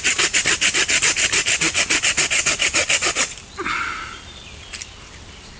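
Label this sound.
hand saw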